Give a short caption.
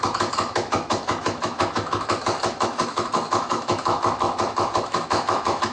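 Hand-held citrus zester rasping rapidly over orange or lemon peel.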